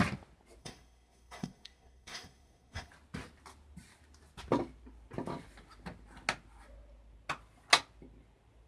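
Footsteps walking, heard as a string of soft, uneven knocks and clicks roughly every half second to a second, with one sharper click about seven and a half seconds in.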